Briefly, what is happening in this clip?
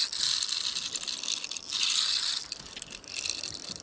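Spinning reel being cranked in spurts, its gears and handle giving a ratcheting whirr.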